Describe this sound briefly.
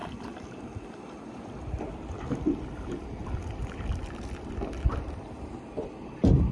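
Coffee pouring from a stainless steel French press into an enamel mug, over the low wash of water around the boat.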